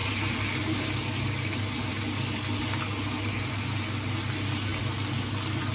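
Spice-coated whole fish shallow-frying in hot oil in a pan, sizzling steadily, with a low steady hum underneath.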